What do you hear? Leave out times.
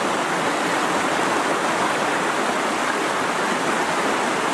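Mountain river rushing through whitewater rapids: a steady, even rush of fast-flowing water.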